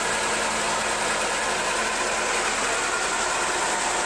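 Steady background hiss with a faint low hum beneath it, unchanging throughout and with no distinct events.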